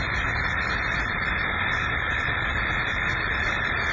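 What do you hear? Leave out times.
Small solar-powered Stirling engine running steadily with its flywheel spinning, heated by sunlight focused through a Fresnel lens onto steel wool in its glass displacer chamber.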